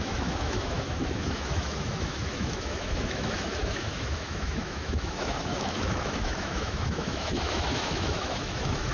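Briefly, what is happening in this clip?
Sea waves washing and surging over shoreline rocks, with wind buffeting the microphone.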